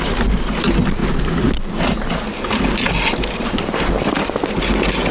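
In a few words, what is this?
footsteps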